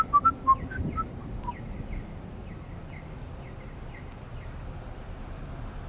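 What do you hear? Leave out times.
Steady wind rush on the microphone and road noise from riding a bicycle along a rain-wet city street, with traffic passing.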